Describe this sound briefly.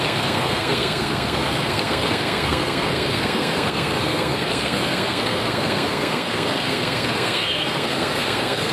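Heavy rain falling steadily on a street, an even, unbroken hiss of drops hitting the wet road and foliage.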